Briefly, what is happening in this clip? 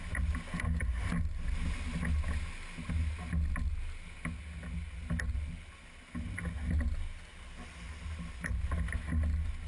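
Whitewater rapid rushing around a rowed raft, with a heavy low rumble that swells and fades and frequent short knocks and clicks.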